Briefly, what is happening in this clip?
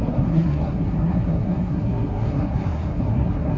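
Scania L94UB city bus heard from inside the cabin: its diesel engine drones under load, and the hub-reduction rear axle whines, the whine rising in pitch as the bus gathers speed.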